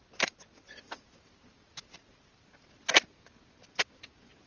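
Small plastic clicks and taps of Lego minifigure pieces being handled and pressed together: a handful of separate clicks over near silence, the loudest about three seconds in.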